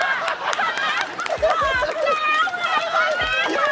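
Several people laughing and shrieking at once, their high voices overlapping, with a few sharp taps mixed in.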